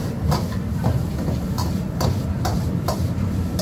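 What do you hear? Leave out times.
Metal ladle and spatula clanking and scraping against a steel wok as fried rice is stir-fried and tossed, in quick irregular strikes over a steady low hum.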